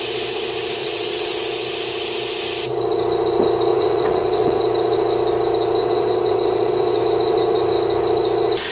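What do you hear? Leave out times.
Compressed air blown into the engine's coolant hose, a steady hiss with a held whistle, forcing the coolant out of the open thermostat housing.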